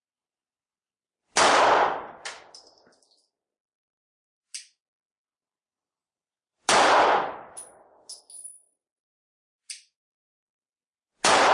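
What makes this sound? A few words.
pistol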